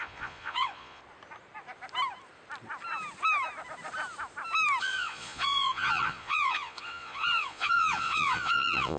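Gulls calling over and over in alarm, several birds overlapping, each call a short note that rises and falls in pitch. They are stirred up by a northern elephant seal moving among their nests. A short low rumble sounds near the end.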